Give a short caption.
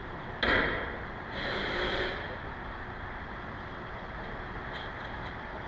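Pan mechanism of a remote outdoor camera moving.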